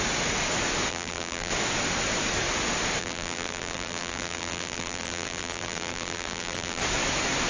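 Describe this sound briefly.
Floodwater rushing fast across railway tracks: a steady, loud hiss of moving water that does not let up.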